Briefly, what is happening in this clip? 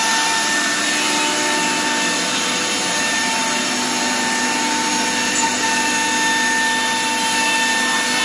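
Single-head 1325 CNC wood router running: a steady machine whine over a rushing noise, with the pitch of the whine fading in and out now and then.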